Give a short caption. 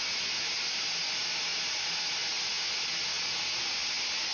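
Sawmill band saw cutting through a mahogany log: a loud, steady, high-pitched sawing noise from the running blade and machine.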